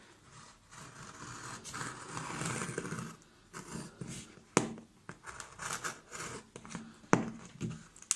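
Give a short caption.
A craft knife slitting packing tape along the seam of a cardboard box: stretches of scratchy cutting and tearing, broken by many sharp clicks and taps.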